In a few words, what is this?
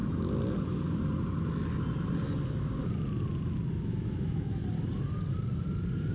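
motorcycle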